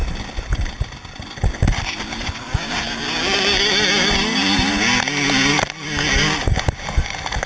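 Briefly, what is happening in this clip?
Motocross dirt bike engine revving hard.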